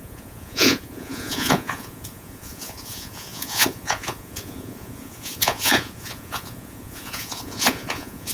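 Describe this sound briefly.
Tarot cards being shuffled and dealt out onto a table: faint, irregular flicks and soft slaps of card on card.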